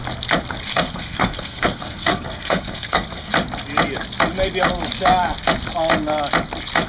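Homemade PVC hydraulic ram pump cycling steadily: its waste valve clacks shut about two to three times a second, each clack followed by a spurt of water splashing out of the valve. This is the steady rhythm of a ram pump working, each valve slam driving a pulse of water up the delivery pipe.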